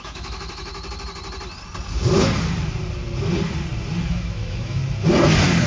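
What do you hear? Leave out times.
BMW car engine idling and revved in short blips.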